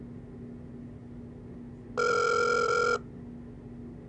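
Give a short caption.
Ringback tone of an outgoing phone call, played through the phone's speakerphone.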